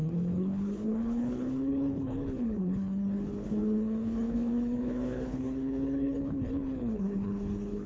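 Car engine accelerating hard, its pitch climbing steadily with two sudden drops where it shifts up a gear, then fading out near the end.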